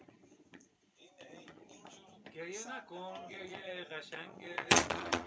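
A foosball table clatters loudly for well under a second near the end as its rods and figures are slammed. Before that, a voice talks in the background.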